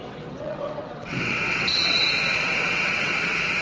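An electric scoreboard buzzer sounds one long steady blast of about two and a half seconds, starting about a second in. A brief higher tone overlaps it near the middle.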